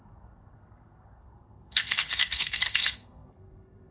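A quick run of sharp, light plastic clicks and rattles, about a dozen in just over a second, starting about two seconds in, as a small plastic collectible figure is handled.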